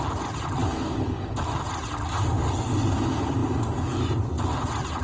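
Lightning Link slot machine playing its win count-up sound while the bonus total tallies, over the dense din of a casino floor.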